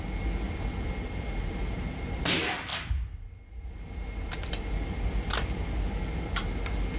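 Single suppressed .308 Win rifle shot from a bolt-action Mauser M18, a sharp report about two seconds in. A few sharp clicks follow as the bolt is worked.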